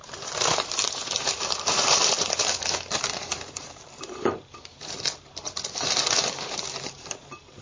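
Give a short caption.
Plastic bag of shredded lettuce crinkling and rustling as a hand rummages in it and pulls lettuce out.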